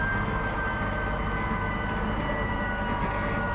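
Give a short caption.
Class 458/5 electric multiple unit heard from inside a motor carriage. The whine of its traction motors falls steadily in pitch over the running rumble as the train slows, with a few sharp knocks from the wheels over the track.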